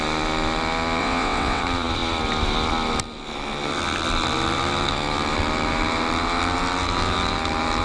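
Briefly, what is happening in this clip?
Four-stroke racing kart engine heard from on board at full race pace. It revs up repeatedly and drops back as the kart brakes and accelerates through the corners.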